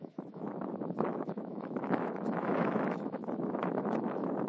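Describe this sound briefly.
Wind buffeting the camera microphone, a rough, fluctuating rumble with crackles.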